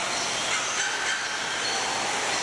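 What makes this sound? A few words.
aviary ambience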